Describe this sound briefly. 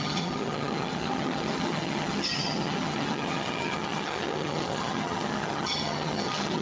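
Metal-workshop noise: steel handlebar tubes knocking and clinking against the bending machine and the steel jig plate in scattered sharp strikes, over a steady noisy background.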